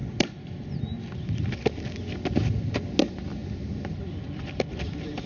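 Softball pitches smacking into a catcher's mitt with a sharp pop, once about half a second in and again near the end, with lighter clicks and scuffs on the dirt between them.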